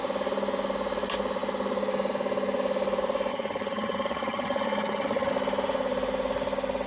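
Noris 8 Super 100 Standard 8mm film projector running, a steady mechanical whirr with a fast, even flutter. A single sharp click just under one and a half seconds in.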